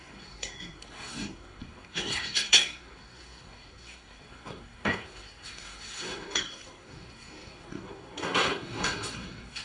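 Metal fork clinking and scraping on a plate while eating, with a cluster of sharp ringing clinks about two seconds in and more scraping near the end.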